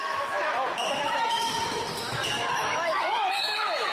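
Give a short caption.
Basketball game in a gymnasium: a ball bouncing on the hardwood floor amid players and spectators shouting and calling out, echoing in the large hall.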